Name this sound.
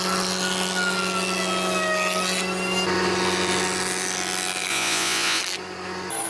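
woodworking machines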